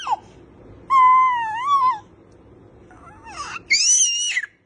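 A baby's happy high-pitched vocalizing: a short rising squeal at the start, a wavering coo about a second in, and a very high squeal of delight near the end.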